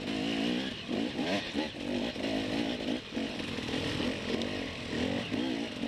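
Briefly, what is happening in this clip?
Enduro dirt bike engine heard close up, running continuously with the revs rising and falling as the throttle opens and closes through the gears on a dirt trail, with a couple of brief dips where the throttle is shut.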